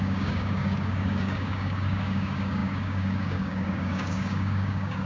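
Tractor pulling a round baler across a hay field, its engine running at a steady pace with a low, even hum.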